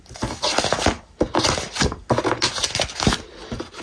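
Pages of a thick wallpaper sample book being flipped by hand: a run of irregular crisp paper rustles and flaps.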